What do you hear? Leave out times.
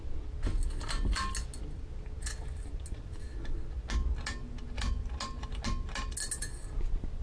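Irregular sharp metallic clinks and taps, each ringing briefly, as a hand handles the metal switch and motor housing of a CEC spinner ceiling fan.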